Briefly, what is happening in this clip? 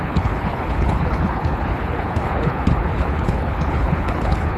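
Outdoor ambience of a soccer match: a steady low background rumble, with faint distant shouts from players and scattered sharp clicks.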